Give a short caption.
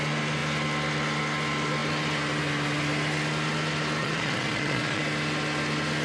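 Snowmobile engine running steadily under load while towing sleds on a rope.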